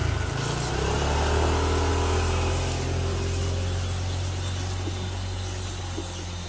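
A motor starts abruptly and runs with a steady low hum, slowly fading.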